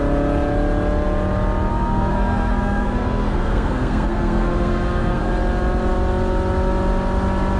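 Air-cooled 2054cc stroker VW flat-four on twin Weber IDF 44 carburettors accelerating hard through one gear, heard from inside the Beetle's cabin. The engine note rises steadily as the revs climb.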